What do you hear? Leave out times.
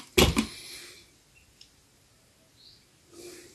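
Plastic handling sounds while distilled water is poured into a small sealed lead-acid battery cell through a plastic filler funnel: a few short crinkles and knocks from the plastic water bottle and funnel tube.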